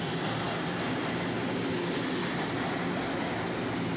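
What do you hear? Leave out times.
Kawasaki R211A subway train running past along the platform: a steady, loud rumble of steel wheels on rail with a low motor hum.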